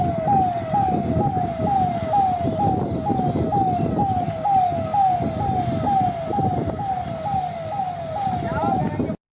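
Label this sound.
siren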